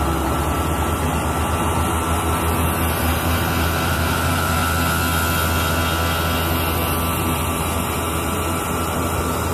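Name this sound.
engine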